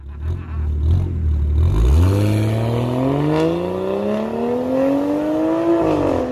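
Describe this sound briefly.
BMW X3 accelerating hard away through an aftermarket valved (valvetronic) stainless full exhaust system.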